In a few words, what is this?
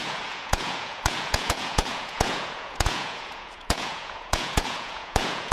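rifle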